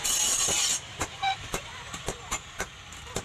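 Hand hammer striking a red-hot steel knife blade on an anvil block, a steady rhythm of about four blows a second. A loud rushing noise runs under the first blows and cuts off suddenly about half a second in.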